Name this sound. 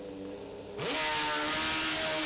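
motorcycle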